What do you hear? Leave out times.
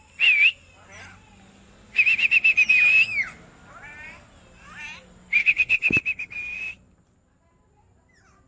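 A short whistle.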